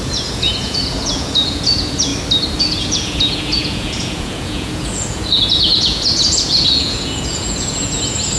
Soundscapes > Nature
20250418 10h37-12h00 - Gergueil forest chemin de boeuf
Subject : One of a few recordings from 10h37 on Friday 2025 04 18, to 03h00 the Saturday. Date YMD : 2025 04 18 Location : Gergueil France. "Chemin de boeuf". GPS = 47.23807497866109, 4.801344050359528 ish. Hardware : Zoom H2n MS mode (decoded in post) Added wind-cover. Weather : Half cloudy, little to no wind until late evening where a small breeze picked up. Processing : Trimmed and Normalized in Audacity.
ambiance, ambience, Cote-dor, Forest, nature